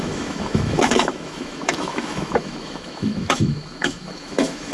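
A handful of short, sharp knocks and clicks against the boat as a trotline with hooks and a lead sinker is pulled in hand over hand, a blue catfish hanging on the line; first a small cluster, then several single knocks near the end.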